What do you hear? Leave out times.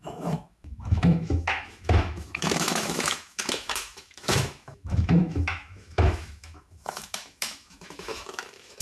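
Kitchen cupboard and fridge doors being opened and shut, with a string of separate knocks, thuds and rustles as jars, bottles and packets are handled on the shelves. Short gaps of silence fall between the noises.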